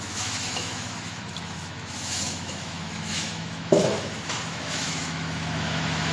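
Electric fuel pump, powered from a 12-volt battery and submerged in a basin of fuel, running with a steady hum that grows louder through the second half. A single metallic knock about three and a half seconds in.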